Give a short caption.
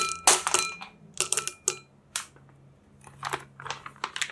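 Chocolate discs dropped into a small glass bowl, clattering and clinking against the glass in a quick run of sharp hits, some with a ringing glass tone, over a low steady hum.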